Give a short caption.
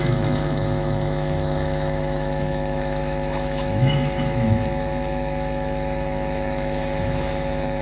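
Steady electrical hum from the sound system.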